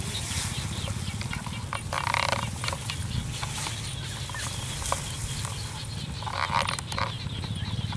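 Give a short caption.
Outdoor countryside ambience: a steady, rapid chirring chorus of small creatures throughout.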